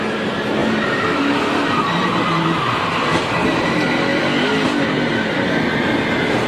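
Stock-car crash at racing speed: race car engines running amid a steady, dense noise of cars skidding, with one overturned car sliding along the track on its roof.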